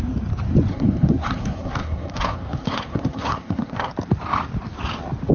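Horse cantering on a sand arena: hoofbeats and rhythmic breathing puffs about twice a second, in time with the stride. A short loud thump near the end.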